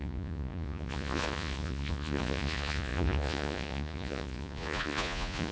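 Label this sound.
water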